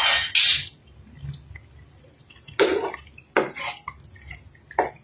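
Wooden spatula stirring macaroni and prawns in a milky sauce in a frying pan: wet, squelching stirring in short, irregular bursts, with two louder bursts near the start.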